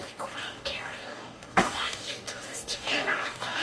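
An Uno card laid down onto the discard pile on a wooden floor, with a sharp slap about two seconds in, amid soft card handling and quiet whispering.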